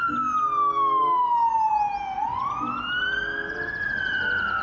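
Ambulance siren in a slow wail. Its tone falls steadily for a couple of seconds, climbs again, and begins to fall once more near the end.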